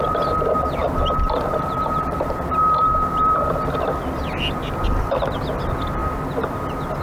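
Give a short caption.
Small songbirds at a feeder giving short, high chirps and clicks, scattered irregularly.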